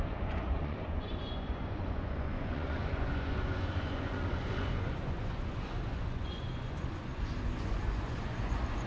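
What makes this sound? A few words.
wind noise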